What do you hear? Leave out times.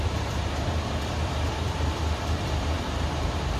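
Sirloin steak sizzling in a hot pan: a dense, steady crackling hiss over a low hum.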